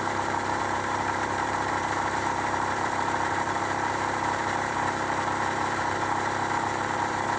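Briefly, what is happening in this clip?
RIX SA-3E oil-less electric scuba compressor running steadily under load, pumping up pressure against the back-pressure regulator, which holds the air back until 1800 psi.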